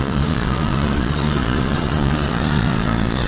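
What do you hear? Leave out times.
An R142 subway train approaches along the tunnel track and pulls into the station, its rumble growing steadily louder.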